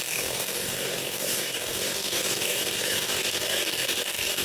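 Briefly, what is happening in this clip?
Stihl MS261C two-stroke chainsaw cutting through a shagbark hickory log. It starts at full revs.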